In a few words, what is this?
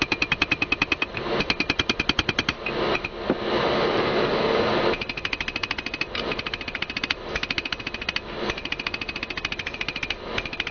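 hammer on anvil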